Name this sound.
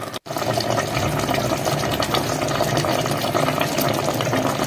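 cooking food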